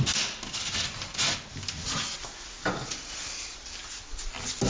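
Wooden knocks and rubbing as a kitchen base cabinet is nudged and adjusted to level, with a sharp knock about a third of a second in and the loudest knock near the end.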